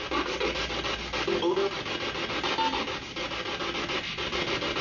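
Spirit box: a portable radio sweeping rapidly through stations and played through a small external speaker, giving harsh static chopped into quick, even pulses. Brief snatches of broadcast voice come through, which the investigators caption as "It's Roxy the owner" and take for a spirit's answer.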